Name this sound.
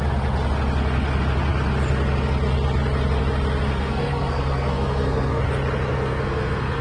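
truck engine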